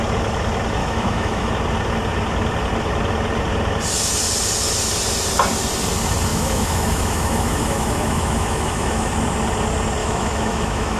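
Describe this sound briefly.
Heavy diesel engine idling steadily.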